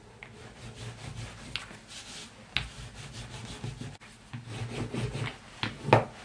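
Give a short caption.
Wooden rolling pin rolling out dough on a countertop.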